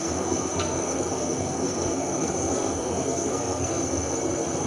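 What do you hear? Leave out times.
Steady background rumble and hiss.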